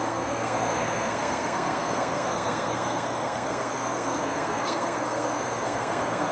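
Steady tropical ambience: insects shrilling continuously in two high, even tones over a constant rushing hiss.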